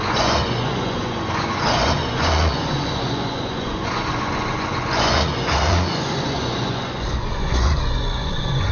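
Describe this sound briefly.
A tractor engine sound, laid on as an effect, runs steadily.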